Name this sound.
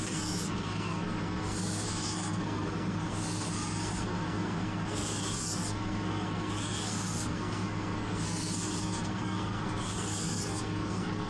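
knife sharpening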